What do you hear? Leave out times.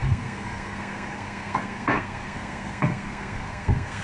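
Steady mechanical hum with a hiss under it in a kitchen while a pan of pepper and tomato sauce cooks on a gas hob.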